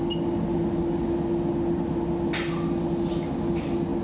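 Steady mechanical hum of laboratory equipment, holding one constant mid-pitched tone, with a brief hiss about two and a half seconds in.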